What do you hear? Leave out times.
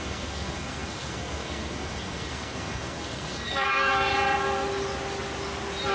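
Wheel-on-rail noise of a passenger train running away over station turnouts, fading slowly.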